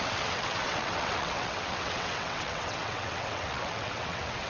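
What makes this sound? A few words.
ambient soundtrack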